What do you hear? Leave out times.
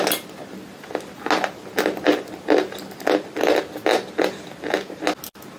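Close-up biting and chewing of a lump of purple chalk paste.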